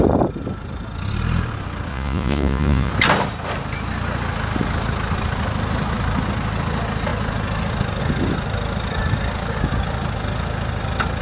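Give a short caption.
Land Rover Defender's engine running steadily at low revs as the truck crawls through mud.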